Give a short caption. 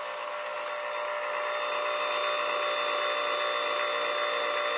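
Small 12-volt DC motor running steadily as a load on a battery, drawing about 1.2 A: a whine of several steady tones.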